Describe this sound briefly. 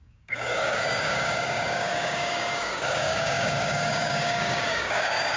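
HomeRight electric paint spray gun's motor running with a steady whine.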